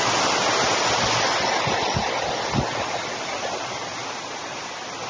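Multnomah Falls: a steady rush of falling water, easing slightly toward the end. A few short low thumps come in the first three seconds.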